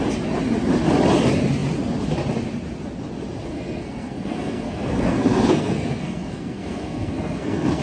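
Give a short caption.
Freight train of tank cars rolling past at close range.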